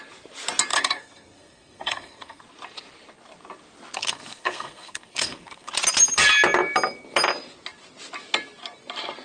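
Metallic clicks, clinks and knocks from handling a .50 BMG rifle and its cartridge on the shooting bench, with the loudest run of sharp, briefly ringing metal clinks about six to seven and a half seconds in.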